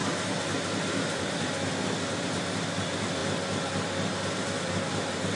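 1951 Chevrolet half-ton pickup's inline-six engine running at a steady idle, heard close up under the open hood.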